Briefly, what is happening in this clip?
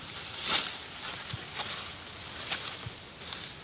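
Ripe rice stalks being cut by hand and rustling, close by.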